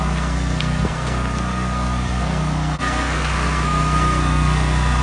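Steady low mechanical hum like a running engine, with a thin steady whine above it and a brief dropout about two and a half seconds in.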